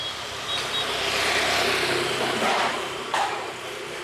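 A motor vehicle passing along the street: engine and road noise swelling over a couple of seconds and then easing off. Two short knocks come near the end.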